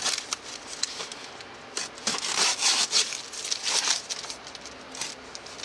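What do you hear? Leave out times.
Styrofoam shipping boxes being handled and opened.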